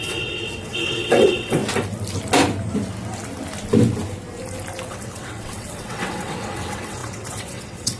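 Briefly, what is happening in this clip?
Wet squelching of hands kneading pieces of mutton in a yogurt and spice marinade in a steel bowl.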